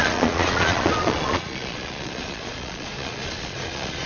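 Passenger train carriage heard from inside while it runs: a steady rumble and rattle of the moving train, dropping slightly about one and a half seconds in and then holding even.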